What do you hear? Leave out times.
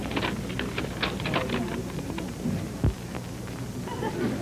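Light irregular clicks and rustling at a bank counter.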